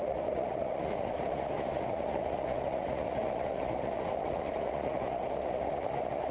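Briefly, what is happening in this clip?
Motorcycle engine running steadily at road speed, mixed with wind rush on the camera microphone.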